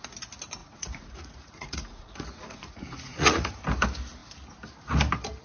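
Small metal clicks and scrapes of new brake pad clips being pressed and snapped into a brake caliper bracket, with a few louder knocks of the bracket being handled about three and four and a half seconds in.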